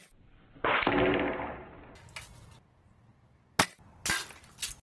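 FX Crown PCP air rifle firing: two sharp shots about three and a half seconds apart. Between them come a louder sound that fades over about a second, and further short clacks.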